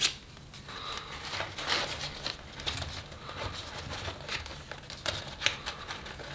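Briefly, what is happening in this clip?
Thin vinyl of a deflated inflatable toy rustling and crinkling under the fingers as a new inflation valve is worked into its hole, with faint, irregular small ticks.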